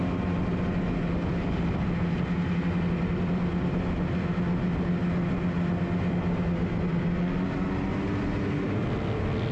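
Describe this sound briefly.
A vehicle engine running at fairly steady high revs, its pitch wavering a little as the throttle shifts.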